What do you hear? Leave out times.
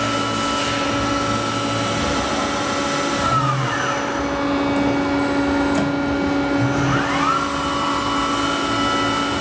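Okuma LB15 CNC lathe running under power: a steady machine hum.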